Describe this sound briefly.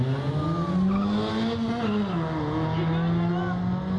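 Peugeot Partner van and Fiat Uno launching side by side in a drag race.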